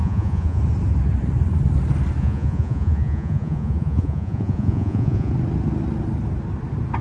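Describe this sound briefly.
Road traffic, cars passing on a multi-lane city street, under a heavy low rumble of wind on the microphone.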